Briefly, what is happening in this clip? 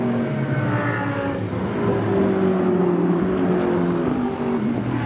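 Race car engines running hard on the track, their pitch sliding down and climbing again several times as the cars shift and pass.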